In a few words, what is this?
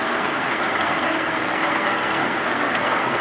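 model train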